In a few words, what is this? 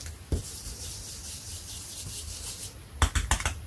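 stencil dabbing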